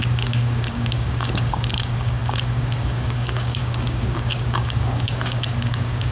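Kitten chewing wet cat food from a bowl: many small, irregular wet clicks and smacks. A steady low hum runs underneath.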